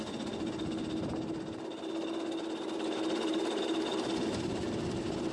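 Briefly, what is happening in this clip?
Go-kart's Tecumseh 6 hp single-cylinder engine running steadily while the kart drives along.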